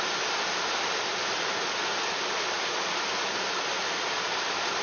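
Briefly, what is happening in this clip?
Small waterfall, the Ciucaș cascade on the Hășdate stream, pouring into a rock pool: a steady, even rush of falling water.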